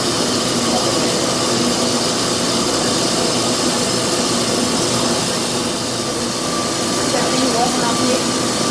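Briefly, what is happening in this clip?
Electric mixer running steadily, its flat beater churning thick chocolate fudge mixture in a metal bowl.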